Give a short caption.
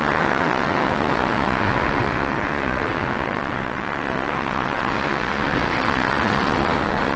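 Steady outdoor background noise, an even hum with no distinct calls or knocks.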